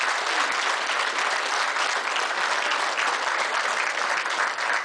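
Audience applauding steadily, a dense mass of many hands clapping at an even level.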